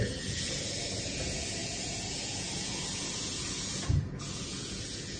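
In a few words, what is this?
water tap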